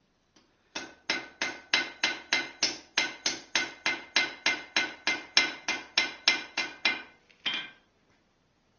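A blacksmith's hammer striking a hot iron blade on the anvil in quick, even blows, about four a second for some six seconds, each blow ringing, then one last blow a little later. The blows are thinning the edge of a letter-opener blade forged from a horseshoe.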